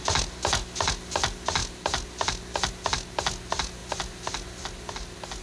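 A steady series of sharp taps, about three a second, growing fainter until they die away near the end.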